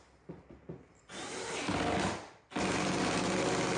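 Power drill driving screws into the plastic toddler tower, in two runs: a short one that gets louder partway through, then a longer steady run near the end.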